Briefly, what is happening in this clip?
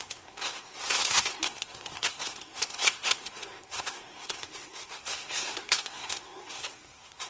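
Hands squeezing and kneading a sticky date and oat mixture in a glass bowl: irregular wet, sticky clicking and squelching.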